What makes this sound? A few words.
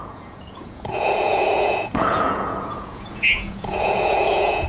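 mask breathing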